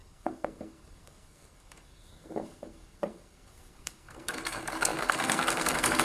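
Black domestic sewing machine starting up about two-thirds of the way in and stitching at speed, a fast, even clatter of needle strokes. Before it starts, a few light knocks as the fabric is positioned under the foot.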